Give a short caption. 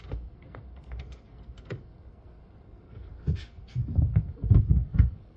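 Irregular small clicks and taps of screws being driven into a car's taillight housing by hand.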